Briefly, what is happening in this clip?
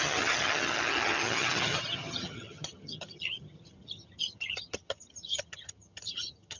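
Birds at a wooden feeder tray: scattered light ticks and taps of feet and beaks on the wood and seed.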